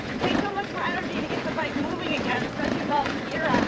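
Mostly speech: two cyclists talking as they ride, with a steady rush of wind noise on the microphone underneath.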